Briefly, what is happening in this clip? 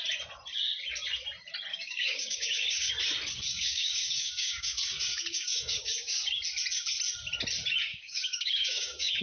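A flock of budgerigars chirping and chattering continuously in a dense, busy chorus.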